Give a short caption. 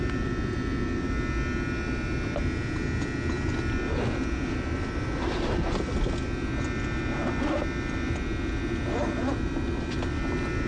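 A cordless drill spins up in three short runs on the screws of a Trane air handler's access panel, each with a rising whine. Under them is the steady electrical hum of the running unit, with a contactor buzzing inside it.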